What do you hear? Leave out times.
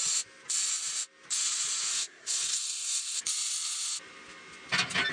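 MIG welder welding steel tube.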